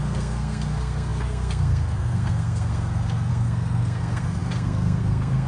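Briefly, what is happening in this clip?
Water trickling from a tiered stone garden fountain.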